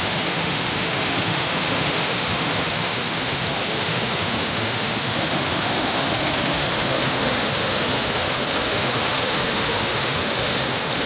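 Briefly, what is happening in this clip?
Steady rush of fast-flowing water.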